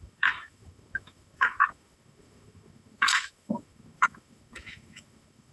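Small clicks and taps of a screwdriver and wooden kit parts being handled while a small screw is driven in. About seven sharp clicks come at uneven intervals, the loudest a little under three and a half seconds in.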